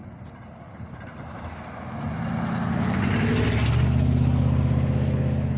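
A car drives past close by, its engine and tyre noise swelling to a peak about three seconds in, then a low steady engine hum carries on.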